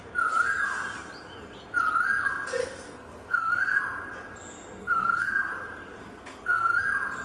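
A bird's whistled call repeated five times at a steady pace, about one and a half seconds apart. Each note starts suddenly, holds briefly on one pitch, then slides down.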